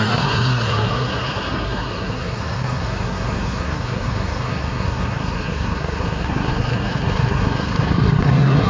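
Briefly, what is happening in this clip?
Scania NextGen S500 truck's 13-litre straight-six revved through an open exhaust pipe.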